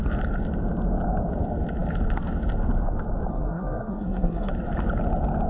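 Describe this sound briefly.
Muffled underwater sound picked up by a submerged camera.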